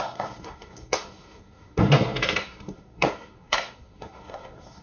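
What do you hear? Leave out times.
Irregular clicks, knocks and rustles of a hockey card box being opened: the cardboard outer box slid off a metal tin, the tin handled on a glass counter and its lid taken off.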